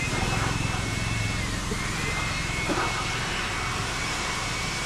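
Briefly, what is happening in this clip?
Water spraying from a garden hose.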